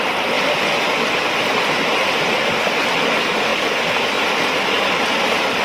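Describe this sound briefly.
Shallow river rapids: fast water rushing and churning over boulders. It makes a steady, even rush with no breaks.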